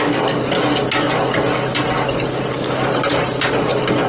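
A utensil stirring seasoned water in an enamel stockpot, mixing salt and spices into it: swirling, sloshing water with occasional clicks of the utensil against the pot.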